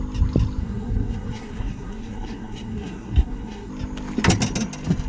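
Steady hum of a boat motor with a low, uneven rumble of wind or water under it. About four seconds in there is a brief rattle of sharp clicks.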